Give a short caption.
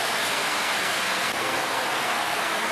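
Steady, even rushing hiss with a faint thin whine held under it.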